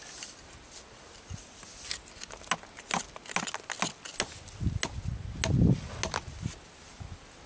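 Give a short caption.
A hand tool chipping at rock.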